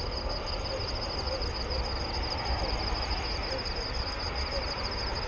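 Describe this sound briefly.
Distant jet engine rumble from a Boeing 777-300 on the ground, under a steady high-pitched trill.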